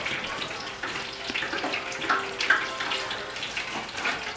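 Deep fryer sizzling and crackling steadily as battered Oreos cook in hot oil. The sizzle has not yet died down, so they are still cooking.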